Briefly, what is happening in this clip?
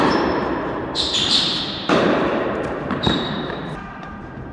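Tennis rally in a sports hall.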